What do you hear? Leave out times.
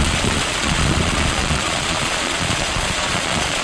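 Steady rush of a fast-flowing mountain river, with gusts of wind buffeting the microphone now and then.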